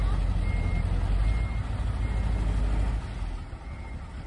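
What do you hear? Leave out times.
Dump truck reversing.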